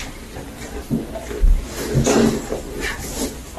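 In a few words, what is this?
chewing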